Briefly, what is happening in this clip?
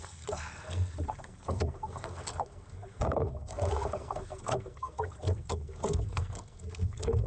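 Wind buffeting the microphone, with waves slapping against the hull of a small outrigger boat, in uneven surges.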